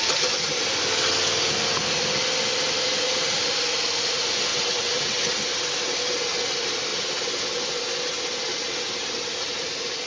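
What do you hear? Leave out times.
A 1970 Boss 302 small-block V8 running in a '76 Ford F100 pickup as it drives, heard from inside the cab along with tyre and wind noise.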